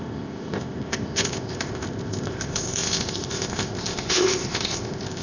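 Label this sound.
card pack wrapper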